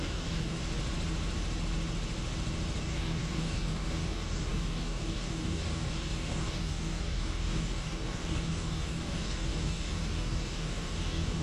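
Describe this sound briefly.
Helicopter engine and rotor running steadily: a loud, even drone with a low hum that holds the same pitch and level throughout.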